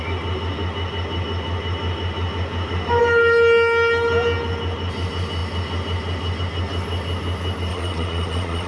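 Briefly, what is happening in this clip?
A diesel locomotive engine idles with a steady low throb.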